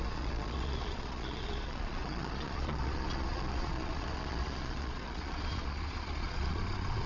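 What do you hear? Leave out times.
Four-cylinder diesel engine of a JCB 3DX backhoe loader running under hydraulic load as it lifts its loader bucket, the engine note swelling and easing with the work.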